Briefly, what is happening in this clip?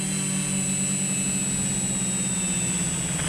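Quadcopter drone's electric motors and propellers buzzing steadily, heard up close from the camera on board.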